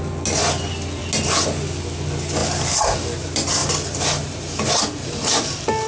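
Metal spatula scraping and stirring a thick ridge gourd and poppy seed paste (jhinge posto) around a metal kadai, in about eight quick, irregular strokes.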